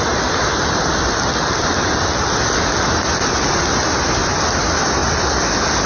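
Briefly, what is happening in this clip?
Avalanche of snow chunks sliding downslope, a steady rushing like a stream.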